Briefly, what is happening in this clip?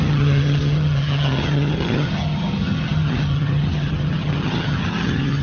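Pit bike engines revving on a dirt track, their pitch rising and falling again and again with the throttle.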